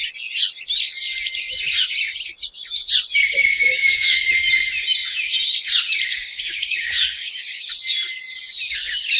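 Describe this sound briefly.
Many small birds chirping and twittering together in a dense, continuous chorus, with a thin high steady trill coming and going now and then.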